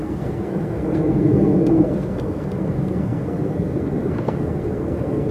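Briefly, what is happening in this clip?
Outdoor ambience.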